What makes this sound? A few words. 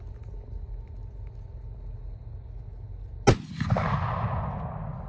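muzzleloader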